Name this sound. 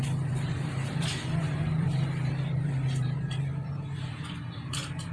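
vehicle engine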